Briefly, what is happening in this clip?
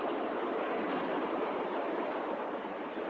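Steady din of a car-body assembly line, with machinery clatter and hand-held power tools and welding guns at work.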